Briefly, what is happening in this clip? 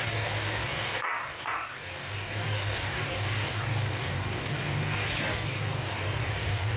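Tempe bacem deep-frying in a wok of hot oil: a steady sizzling hiss that eases a little over time, with a low hum beneath.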